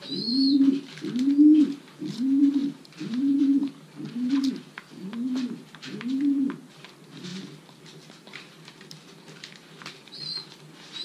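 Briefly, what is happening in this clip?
Racing pigeons cooing.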